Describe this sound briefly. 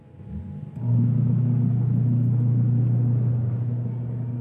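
Sharp ES-6030T twin-tub washing machine's wash motor running with a steady low hum as it turns the pulsator.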